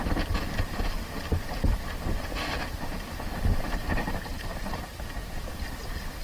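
Small sea waves lapping against shoreline rocks, a steady wash with scattered faint splashes and clicks, over a light wind rumble on the microphone.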